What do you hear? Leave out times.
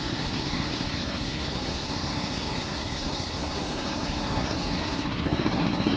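A stationary diesel engine runs steadily, belt-driving a homemade circular sawmill blade that cuts coconut-wood planks. The higher cutting hiss of the blade comes and goes as planks are fed through.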